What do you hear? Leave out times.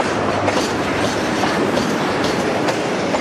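Freight train of Taki tank wagons rolling past close by, the wheels clacking steadily and quickly over the rail joints.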